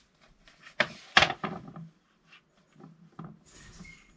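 A small picture frame knocking twice against the wall as it is hung on a screw, about a second in, followed by softer taps and scraping as it is straightened against the wall.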